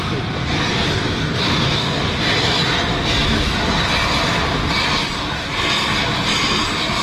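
BR Standard Class 9F steam locomotive 92214 moving off slowly with its cylinder drain cocks open. A heavy hiss of steam swells with each exhaust beat, roughly once a second.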